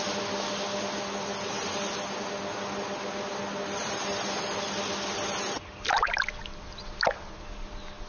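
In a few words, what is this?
water drip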